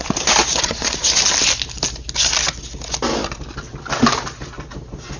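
Hockey card pack wrappers being torn open and crinkled, in a string of irregular rustling bursts.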